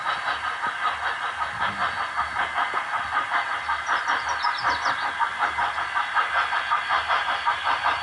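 Distant steam locomotive No. 488 working toward the listener, its exhaust chuffing faintly in a quick, even beat of about four chuffs a second.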